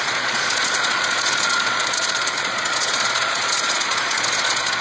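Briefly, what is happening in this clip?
HO-scale model freight train rolling past, its wheels giving a steady, rapid clicking rumble on the track.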